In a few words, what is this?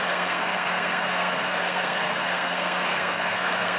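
blender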